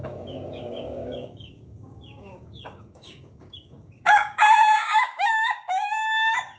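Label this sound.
rooster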